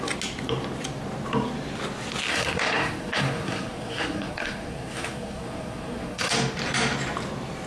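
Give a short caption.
Plastic Lego bricks clicking and rattling as they are handled and pressed onto a model car's chassis: scattered sharp clicks.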